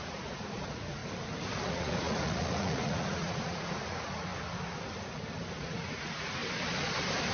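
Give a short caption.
Black Sea waves breaking on a beach.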